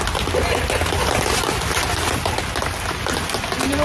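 Rain dripping, with irregular sharp taps of drops, several a second.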